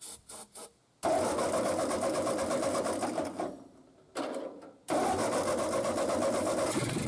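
Ford 8N tractor's four-cylinder flathead engine being cranked over by the starter with fuel squirted into the carburetor. It runs in two long cranking stretches with a short one between, after three quick short noises at the start. The engine is trying to fire after seven years sitting, with a gummed-up, rusty carburetor.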